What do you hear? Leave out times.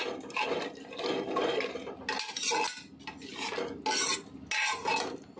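Long metal spatula stirring a watery vegetable mixture in a pressure cooker, scraping and clinking irregularly against the pot's sides and bottom.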